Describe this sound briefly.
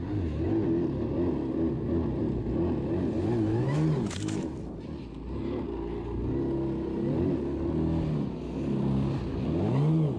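Taiga Ekko electric snowmobile's motor whining, its pitch rising and falling over and over as the throttle is worked, over a steady rushing noise from the track in deep snow.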